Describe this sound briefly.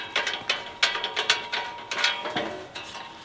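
Metal rear cover of a stand-on leaf blower being unfastened and taken off.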